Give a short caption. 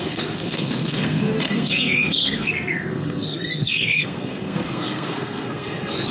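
Small birds chirping.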